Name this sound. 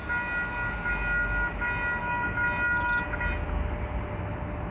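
train horn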